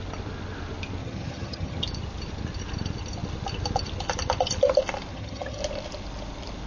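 Hazy IPA poured from an aluminium can into a tilted glass: a faint trickle with scattered small ticks, then a cluster of short splashing and gurgling sounds about three and a half to four and a half seconds in as the glass fills and the head builds.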